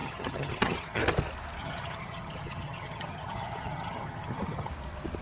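Pond water and silt from a pump's discharge hose pouring into a mesh filter basket and trickling through it back into the pond, over a steady low rumble. A couple of small knocks in the first second and a half, and knocks of the basket being handled near the end.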